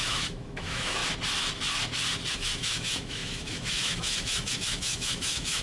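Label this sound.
scrub brush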